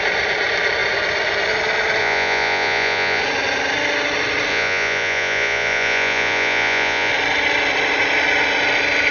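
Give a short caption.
Radio-controlled scale model Caterpillar wheel loader working: a steady high whir of its electric motors and gearing, with a lower hum cutting in and out several times.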